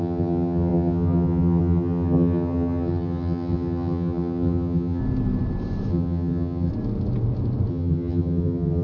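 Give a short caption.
Seat Leon Cupra 280's turbocharged 2.0-litre four-cylinder engine heard from inside the cabin, pulling hard and easing off through the gears and corners, its pitch rising and dropping again and again.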